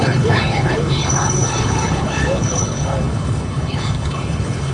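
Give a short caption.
Busy street traffic: a steady low engine rumble.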